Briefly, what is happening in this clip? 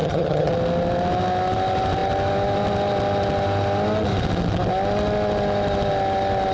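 A racing mini truck's engine and drivetrain running hard at speed, loud from under the car beside the rear differential. The engine note holds steady.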